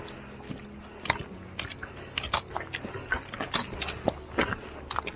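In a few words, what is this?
footsteps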